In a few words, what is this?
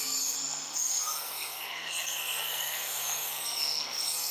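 angle grinder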